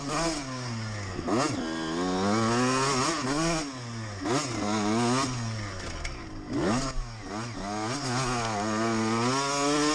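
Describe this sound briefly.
2002 Honda CR125R two-stroke single-cylinder engine ridden hard, its pitch rising and falling over and over as the throttle is opened and closed and gears are changed. Occasional short knocks come through over the engine.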